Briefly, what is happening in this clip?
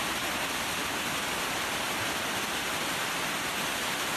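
Steady, even rush of fast-flowing water from the Hijikawa river.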